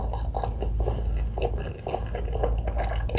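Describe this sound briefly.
Close-miked chewing of a mouthful of food with the lips closed: a continuous run of small wet clicks and crackles, with an occasional sharper crunch.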